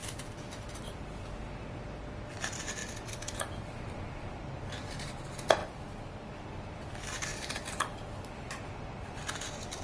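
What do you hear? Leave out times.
Hook knife carving out the bowl of a birch kuksa blank: repeated short scraping cuts through the wood, with now and then a sharp click as a cut breaks free.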